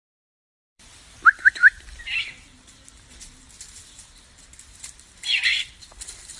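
Owl calls: three quick rising chirps about one and a half seconds in, then short raspy hissing calls, one just after the chirps and another about three seconds later.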